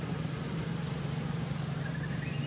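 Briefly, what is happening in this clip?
Steady low hum of an engine running, over outdoor background noise.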